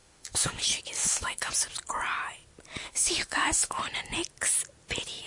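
Close-up whispering straight into an earbud's inline microphone: breathy, hissy speech in short phrases, with a few sharp mouth clicks.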